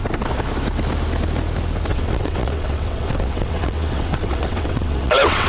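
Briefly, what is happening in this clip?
The Ercoupe's Continental O-200 engine and propeller run with a steady low drone as the plane rolls onto the runway, with some wind on the microphone.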